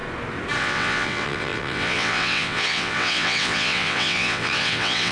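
Electric RC servos whining as they drive the F-14 model's stabilators back and forth. A steadier whine starts about half a second in, and from about one and a half seconds in it turns to a quick, repeated rising and falling whine, about three swings a second.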